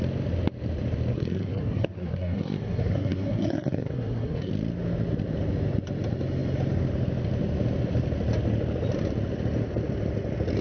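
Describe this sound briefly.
Riding lawn mower's small engine running hard close by.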